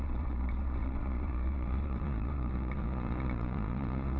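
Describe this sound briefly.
Honda CR250R dirt bike's two-stroke single-cylinder engine under way, heard from on the bike.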